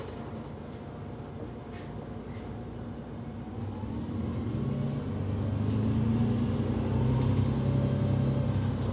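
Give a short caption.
Mercedes-Benz city bus heard from inside near the front.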